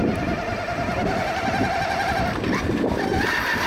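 Electric RC truck with semi-trailer driving over paving stones: a steady, wavering motor whine over a low rumble, with a few knocks about three seconds in.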